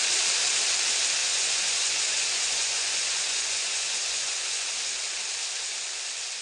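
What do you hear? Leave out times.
Steady hiss of heavy rain, fading out slowly.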